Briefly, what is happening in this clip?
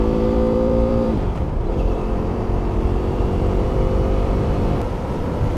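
KTM 390 Duke single-cylinder engine pulling away and accelerating through the gears.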